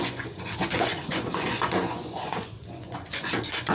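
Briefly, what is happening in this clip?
A ladle stirring thick varagu rice and moong dal pongal in an aluminium pressure cooker, with irregular scrapes and taps against the pot as the added milk is mixed in.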